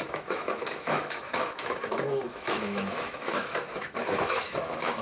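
A cardboard snack carton being torn open by hand: an irregular run of crackling and ripping paperboard with sharp clicks.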